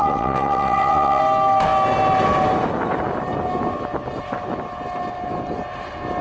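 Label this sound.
train horn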